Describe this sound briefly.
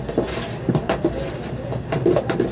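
Irregular small clicks and taps of hands handling cake decorations and toppers.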